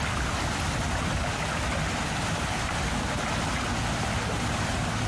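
Steady outdoor noise on open water: a low rumble of wind on the microphone with a hiss above it, and a faint low hum underneath.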